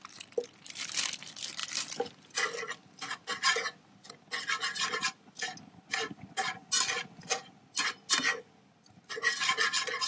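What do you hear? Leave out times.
Wire whisk scraping and clinking against a nonstick frying pan in quick rhythmic strokes, with short pauses, as butter is whisked into a thick cream reduction to make butter sauce.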